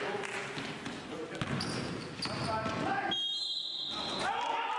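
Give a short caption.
Basketball dribbling on a gym floor, with voices echoing through the large hall.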